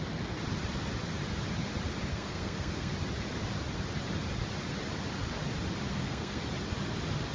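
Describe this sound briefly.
Waterfall rushing steadily, a dense even noise of falling water.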